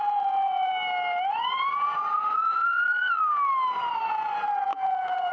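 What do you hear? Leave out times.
Fire-service emergency-vehicle siren in slow wail mode.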